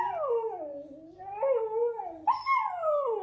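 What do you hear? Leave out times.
Husky howling: a long held note that slides down and wavers.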